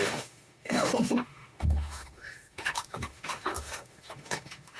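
A person coughs once, about a second in, followed by a soft low thump and a run of light clicks and taps.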